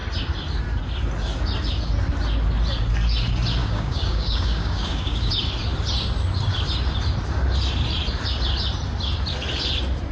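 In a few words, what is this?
bird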